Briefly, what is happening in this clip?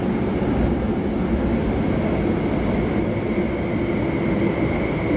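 MTR IKK-train electric multiple unit running into an underground platform and slowing as it pulls in: a steady rumble of wheels and motors.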